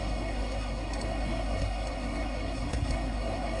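Steady electrical mains hum under a faint hiss, broken by one sharp click about three seconds in.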